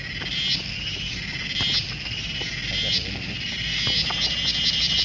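Chorus of wild animal calls, high-pitched chirping that turns into a rapid, regular pulsing about four seconds in.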